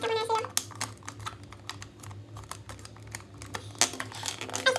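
Irregular run of small plastic clicks and taps as Mr. Potato Head pieces are pushed into and handled on the toy's hollow plastic body.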